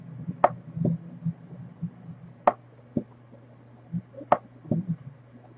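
Push switch of a rotary encoder's knob clicking as it is pressed three times, about two seconds apart, each press toggling a setting on the Arduino between on and off. Each sharp click is followed a moment later by a fainter, duller one.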